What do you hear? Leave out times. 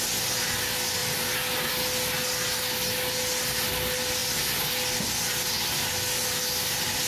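A vacuum running steadily with a constant whine as its hose is drawn over freshly clipped hair to suck up the cut hair, with a couple of brief louder rushes as the nozzle shifts against the head.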